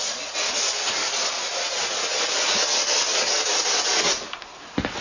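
Ghost box (spirit box) scanning radio static: a steady rushing hiss that cuts off about four seconds in, followed by a few faint clicks.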